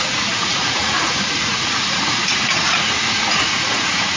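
Chili and hoisin sauce sizzling steadily in hot oil in a frying pan, with a few light clicks of a spoon against a small bowl near the start and about two and a half seconds in.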